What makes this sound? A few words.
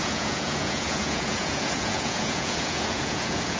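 waterfall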